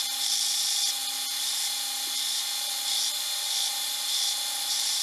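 Bench belt sander running steadily, with a high sanding hiss that swells at intervals as a small oak domino blank is pressed onto the moving belt.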